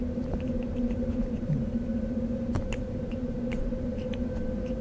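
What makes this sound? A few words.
hum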